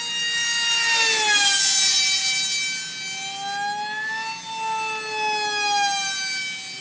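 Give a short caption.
Electric RC flying wing (RiteWing Deamon) with a Scorpion brushless motor on 3S, its motor and propeller giving a high whine in flight.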